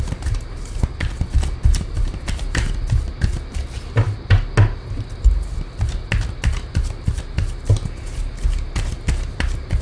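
A deck of tarot cards being shuffled by hand: irregular soft clicks and slaps of the cards, with dull knocks as the deck is handled.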